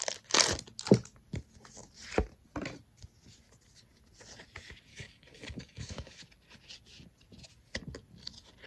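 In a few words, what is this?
booster pack wrapper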